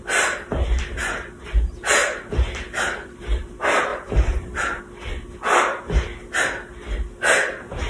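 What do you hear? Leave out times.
A woman breathing hard and rhythmically during a bodyweight cardio exercise, short breaths in a steady run, with soft low thuds of bare feet landing on a rug.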